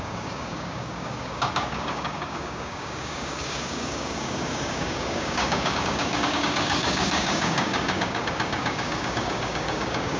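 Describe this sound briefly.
Excavators working on demolition rubble: steady diesel machinery noise.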